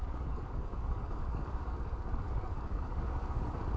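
Motorcycle engine running under way, mixed with a steady rumble of wind on the microphone while riding.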